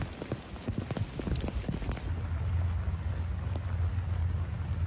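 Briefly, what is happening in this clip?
Steady rain.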